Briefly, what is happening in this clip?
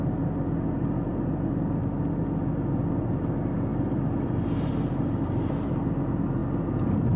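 Audi RS3's turbocharged five-cylinder engine heard from inside the cabin, running steadily.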